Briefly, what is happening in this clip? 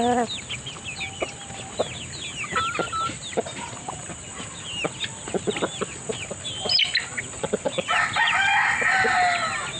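Gamefowl roosters crowing.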